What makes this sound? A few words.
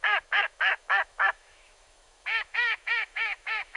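duck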